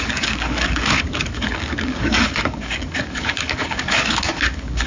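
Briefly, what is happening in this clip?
Paper rustling and crinkling as hands fold, crease and tuck modular origami paper units, a quick irregular run of short rustles with no pauses longer than a moment.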